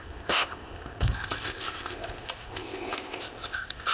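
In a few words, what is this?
spray bottle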